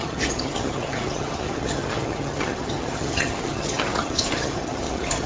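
Eating sounds at a table: faint scattered clicks and small wet ticks of chewing and food being handled, over a steady low hum.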